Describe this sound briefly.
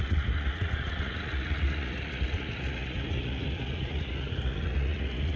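HO scale model train rolling along the layout's track, heard from a camera riding on the train.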